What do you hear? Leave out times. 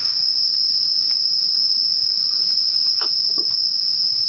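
Night insects singing one steady, high-pitched note.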